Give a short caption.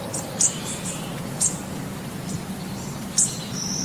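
Birdsong ambience.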